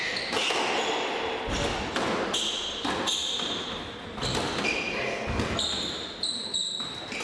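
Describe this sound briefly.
Squash rally.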